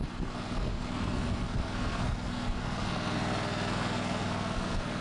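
A 1985 Murray push mower's single-cylinder Briggs & Stratton engine running at a steady speed, just cold-started after sitting unused for a year.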